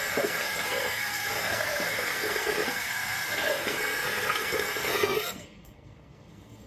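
Bathroom sink tap running while water is splashed onto the face from cupped hands; the running water cuts off abruptly about five and a half seconds in, leaving only faint sounds.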